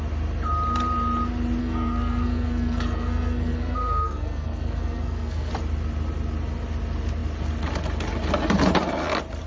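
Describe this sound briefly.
Engine of a rail work machine running steadily.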